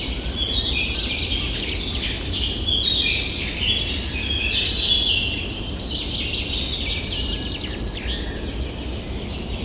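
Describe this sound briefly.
Birds chirping and singing, many calls overlapping, in three long bouts with short lulls between them, over a steady low background rumble.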